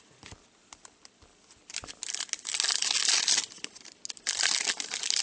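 A wrapper on a 2015-16 Upper Deck Series 2 hockey card pack crinkling and tearing as it is ripped open. The loud crinkling comes in two stretches, starting about two seconds in, after a few faint taps of cards being handled.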